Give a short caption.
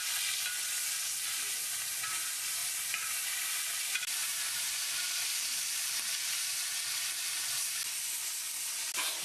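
Fish pieces sizzling steadily as they fry in hot oil in a shallow black iron pan, with a few clinks of the metal spatula against the pan as they are turned.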